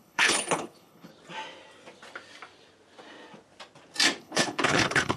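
Clunks and rattles of metal hand tools being handled in the engine bay: a knock about half a second in, a few light ticks, then a run of clattering knocks near the end.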